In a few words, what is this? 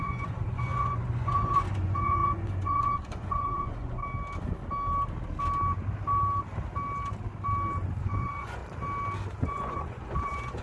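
reversing alarm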